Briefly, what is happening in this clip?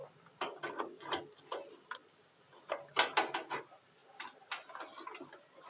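Clicks and knocks of a GeForce FX 5200 AGP graphics card being pushed and worked into its motherboard slot inside a metal PC case.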